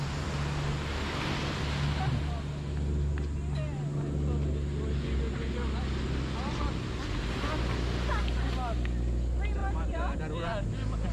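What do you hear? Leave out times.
A steady low engine drone of boats offshore over waves washing onto the beach.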